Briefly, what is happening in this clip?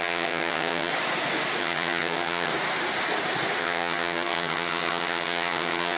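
Miniature steam train running on a raised track, heard from the riding car: a steady, unbroken rush of wheel and track noise.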